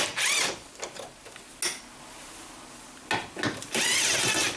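Cordless drill-driver spinning in short bursts as it backs screws out of a tumble dryer's sheet-metal casing: three quick runs at the start, then a longer run with a wavering whine a little past the middle.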